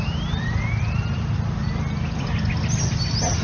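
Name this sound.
outdoor ambience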